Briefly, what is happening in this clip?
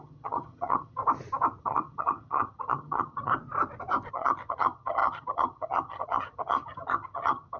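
Chukar partridge calling: long runs of rapid, repeated clucking notes.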